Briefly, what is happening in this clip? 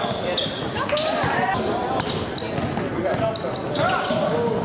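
Live basketball game sound in a gymnasium: a basketball bouncing on the hardwood floor amid indistinct calls and chatter from players and onlookers, echoing in the large hall.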